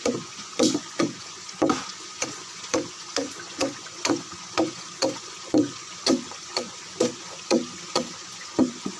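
A hand-held chopping tool is striking fresh wood, hollowing out the inside of a log for a log-drum beehive. It keeps up a steady rhythm of about two blows a second, each a sharp knock with a short ringing tail.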